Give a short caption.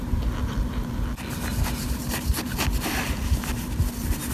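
A spoon scooping and crushing baked cornstarch chunks in a pan, making a run of crackly crunches and scrapes.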